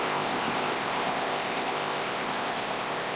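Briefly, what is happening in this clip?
Mountain valley stream rushing and splashing over rock slabs in small cascades: a steady, unbroken rush of white water.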